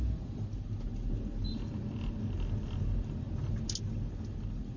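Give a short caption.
Road and engine rumble inside a moving passenger van.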